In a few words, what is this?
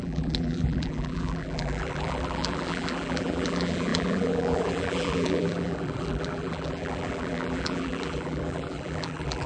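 traffic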